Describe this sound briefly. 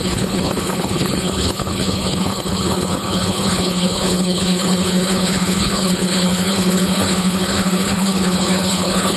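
DJI Phantom quadcopter's motors and propellers running in a steady hover, heard close up from the GoPro riding on the drone. The hum's pitch wavers briefly a few times as the throttle shifts.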